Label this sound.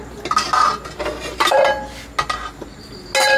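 pot lids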